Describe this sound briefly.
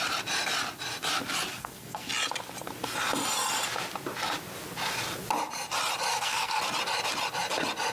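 Chef's knife slicing a zucchini into long strips and chopping it on a wooden cutting board: a continuous run of scraping, rasping cuts, broken by occasional sharp knocks of the blade on the board.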